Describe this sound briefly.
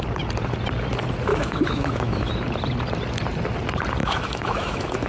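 Rain falling on a lake.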